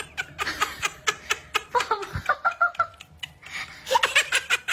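A person laughing in quick, repeated giggling bursts, several a second.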